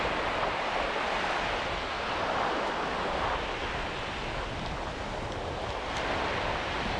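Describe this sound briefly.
Steady wash of surf breaking on a wide, flat sandy beach, swelling and easing gently, with wind buffeting the microphone.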